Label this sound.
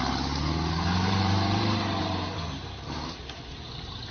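car engine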